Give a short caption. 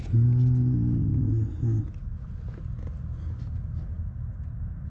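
Clicks and knocks from handling meter test leads and wiring in a gas pack's control panel, over a low steady rumble.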